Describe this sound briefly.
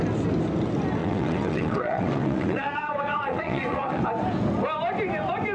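Stock car engines idling under a caution, with indistinct voices talking over them through most of the clip.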